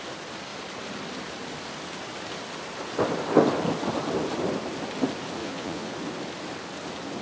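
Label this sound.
thunderstorm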